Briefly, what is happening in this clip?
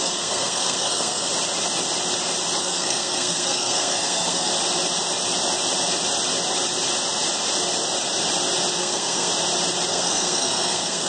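Pinhalense coffee grading machine running, with coffee beans pouring steadily from its chutes onto a pile: a constant rushing hiss.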